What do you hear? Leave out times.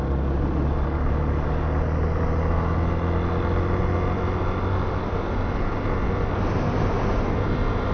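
Yamaha Fazer 250's single-cylinder four-stroke engine running steadily under way as the motorcycle is ridden along a road.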